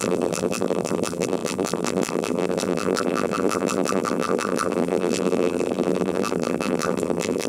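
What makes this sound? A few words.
hammer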